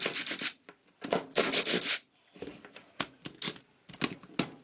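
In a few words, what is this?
impact driver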